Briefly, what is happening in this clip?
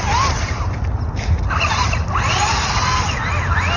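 Small electric RC truck's motor whining as it spins on snow.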